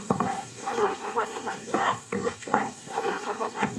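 Wooden spatula stirring and scraping a thick spice paste frying in a coated pan, with several sharp knocks of the spatula against the pan among repeated rough scraping strokes.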